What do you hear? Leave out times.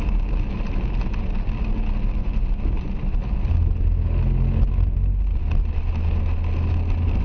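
A car driving through heavy rain, heard from inside the cabin: a steady low rumble of engine and tyres on the wet road, with rain hissing over the car.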